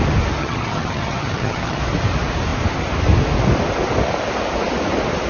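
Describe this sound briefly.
Floodwater pouring over a concrete dam spillway: a loud, steady rush of falling water.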